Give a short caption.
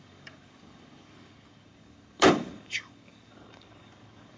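The small driver's door of a Jaguar D-Type being shut.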